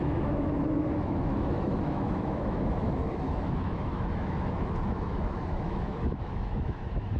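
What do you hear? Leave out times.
Steady wind rush on the microphone and road noise from a road bike being ridden.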